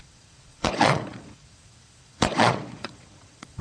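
Two 9mm pistol shots, about a second and a half apart, each followed by a short echo. The rounds are 115-grain full metal jacket and hollow point.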